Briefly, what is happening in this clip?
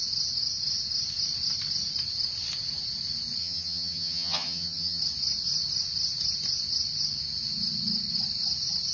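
A dense insect chorus.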